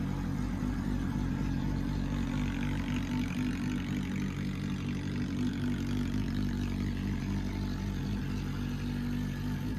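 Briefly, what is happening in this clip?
Honda CB400 Super Four VTEC Revo's inline-four engine idling steadily through a titanium slip-on muffler.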